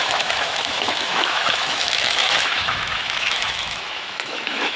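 Chicken pieces sizzling steadily as they fry in hot oil in a clay pot, with scattered small crackles and one sharp pop near the end.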